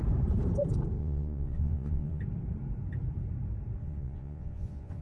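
Road and tyre noise inside the cabin of a Tesla electric car: a low rumble that fades as the car slows from highway speed.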